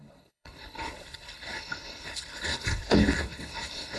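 A bulldog breathing noisily as it noses at a wooden cornhole board, with one sharp knock about three seconds in.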